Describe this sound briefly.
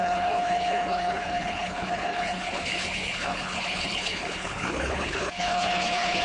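Fire truck's engine and pump running steadily under a constant high whine.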